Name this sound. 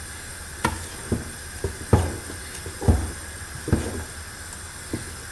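wooden pestle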